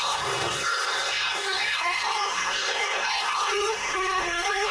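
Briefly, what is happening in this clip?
Telolet multi-tone bus horn, a Basuri V3, playing a long tune of several horn notes at once that keep stepping up and down in pitch. Loud and continuous.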